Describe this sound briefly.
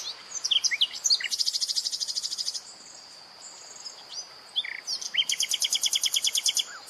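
Common nightingale singing.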